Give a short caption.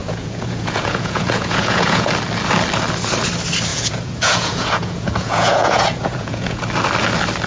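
Powdered scouring cleanser (Ajax and Comet) being crumbled and raked by hand in a plastic tub: faint, irregular soft crunching and rustling of packed powder breaking up, with scattered crisp clicks.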